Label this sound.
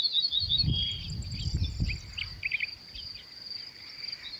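grasshopper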